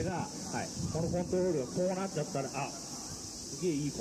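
A steady, high-pitched insect chorus buzzing without a break, under a man talking through a handheld microphone; the voice is the loudest sound.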